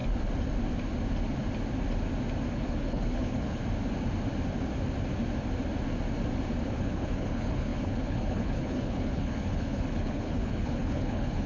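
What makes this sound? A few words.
car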